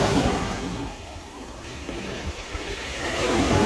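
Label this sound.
sea waves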